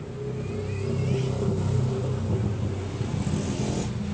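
A motor vehicle's engine running, growing louder about half a second in and holding steady.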